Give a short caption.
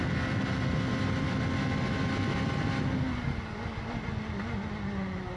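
Mazda prototype race car's turbocharged four-cylinder engine, heard from inside the cockpit, running at full throttle.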